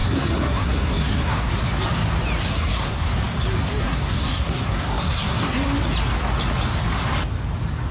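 Birds chirping and a hen clucking over a steady outdoor hiss: scattered short, high, falling chirps and a few low wavering clucks.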